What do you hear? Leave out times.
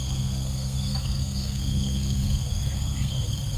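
Field insects such as crickets chirping.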